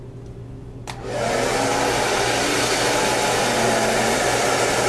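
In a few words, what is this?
hair dryer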